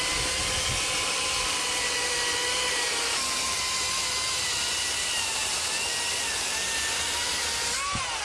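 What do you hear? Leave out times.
Ryobi 40V HP brushless cordless chainsaw with an 18-inch bar cutting through a log: a steady electric motor whine with the chain chewing through wood.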